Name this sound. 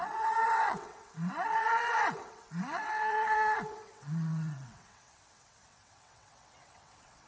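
bull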